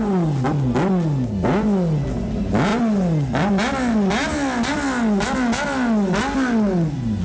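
Kawasaki inline-four naked bike with an aftermarket Akrapovic exhaust, revved while standing still: about a dozen quick throttle blips, each rising sharply in pitch and falling back over half a second or so.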